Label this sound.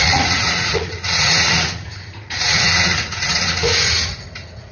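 chain hoist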